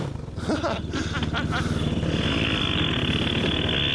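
Quad (ATV) engine running at a fairly steady throttle, with water splashing from the tyres in the first second or two as it crosses shallow water at the edge of a concrete ditch.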